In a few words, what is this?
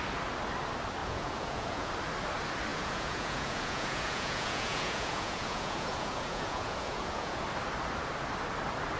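wind and waves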